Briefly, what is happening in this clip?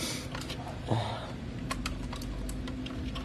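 Scattered light plastic clicks and ticks as fingers push a flat ribbon cable into the connector on an Epson T60 printer head, with a little soft rustling of the cable.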